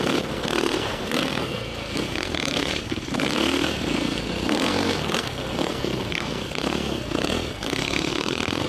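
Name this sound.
dirt bike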